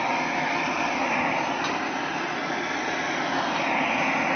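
Handheld gas torch flame burning with a steady rushing hiss as it heats a ceramic melting dish, melting borax flux into a glaze.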